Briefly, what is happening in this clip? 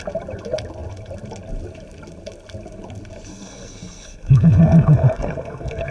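Scuba diver breathing through a regulator underwater: a short hiss as he breathes in.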